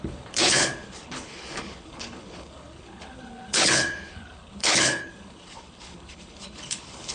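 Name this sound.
nail gun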